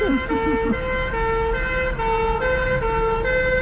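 Two-tone siren of a fire and rescue engine, stepping back and forth between two close pitches, with brief laughter over it in the first second.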